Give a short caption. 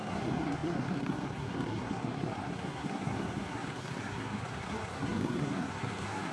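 Vintage Massey Ferguson tractor engine running steadily while pulling a mounted plough through the soil.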